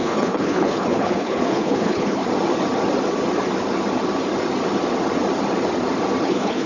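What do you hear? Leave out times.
Steady noise of a Tatra T3SU tram car, heard from inside the passenger compartment.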